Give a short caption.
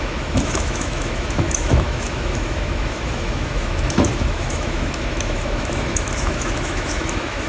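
Scattered light taps and rustles of an Old English Sheepdog puppy pawing and nosing a battery-powered ball toy on a fabric dog bed, over a steady background hiss.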